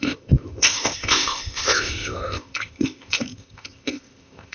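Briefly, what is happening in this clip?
A person biting into and chewing panipuri, the crisp hollow puri shells filled with spicy water, crunching and chewing with many irregular crackly clicks.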